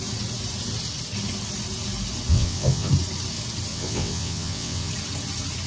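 Kitchen tap running steadily into a sink as plastic bowls are rinsed under it, with a few light knocks about two and a half seconds in and once more a second later.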